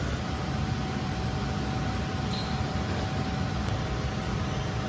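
Steady low rumble of café background noise, with a faint steady hum coming in about half a second in.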